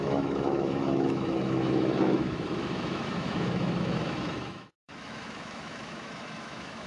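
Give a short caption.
Aerobatic propeller aircraft flying overhead.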